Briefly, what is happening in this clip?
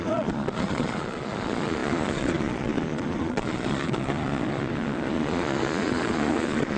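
Inline skate wheels rolling over rough street asphalt.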